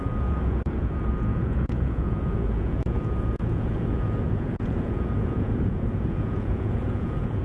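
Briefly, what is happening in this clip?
Steady outdoor urban rumble of engines and traffic.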